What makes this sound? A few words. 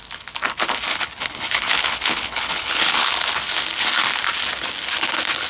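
bubble wrap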